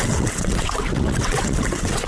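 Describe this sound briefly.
Wind buffeting the camera microphone over the splash and drip of kayak paddle strokes on calm water.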